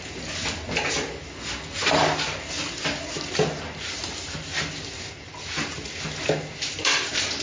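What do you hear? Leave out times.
Irregular clinks, knocks and scrapes of metal hand tools against tile and plaster walls.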